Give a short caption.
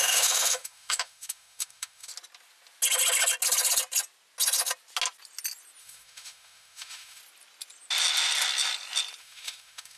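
Hand metalwork on forged steel hinges.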